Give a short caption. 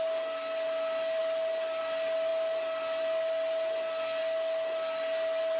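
CNC milling machine spindle running with a steady, quiet whine at one constant pitch over a light hiss.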